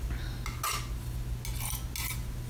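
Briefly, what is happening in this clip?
Metal palette knife scraping and tapping in a paint palette while it is loaded with watercolour: about seven short, faint scrapes and clicks, separated by pauses.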